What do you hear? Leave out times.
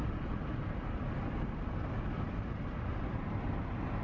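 Steady road noise of a car driving along: a low engine hum with tyre hiss.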